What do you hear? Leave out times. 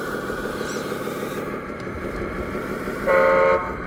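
Simulated truck diesel engine sound from a 1/14 RC Mercedes Zetros's sound module, running steadily as the truck pulls its loaded trailer.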